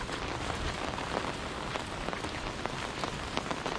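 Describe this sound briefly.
Steady rain falling, an even, continuous hiss of drops on surfaces.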